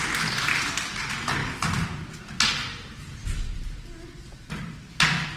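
Audience noise dying away, then a handful of sharp, irregular knocks and taps as a performer moves about a stage with a skateboard.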